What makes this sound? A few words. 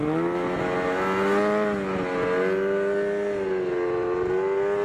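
engine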